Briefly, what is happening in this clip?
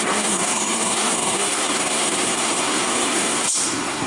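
Heavy trucks' diesel engines running under load as they climb slowly through a steep hairpin bend, a steady mix of engine and road noise.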